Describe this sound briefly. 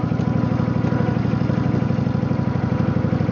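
Riding lawn mower's small gasoline engine running steadily, now firing again after its dried-out fuel pump was wetted with fresh gasoline.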